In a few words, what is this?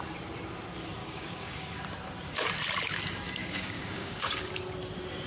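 water splash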